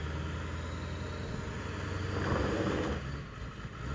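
Pickup truck engine running steadily under load as it pulls on a tow strap, swelling louder for about a second around two seconds in.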